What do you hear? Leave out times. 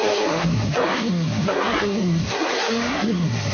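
Kawasaki Ninja 250 FI parallel-twin engine idling steadily.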